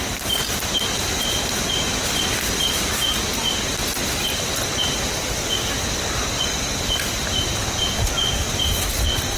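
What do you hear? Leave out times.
Insects droning steadily at a high pitch.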